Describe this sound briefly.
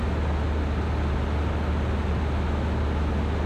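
Steady drone of a single-engine Cessna's engine and propeller in flight, heard inside the cabin: a strong low hum under an even rushing noise, unchanging throughout.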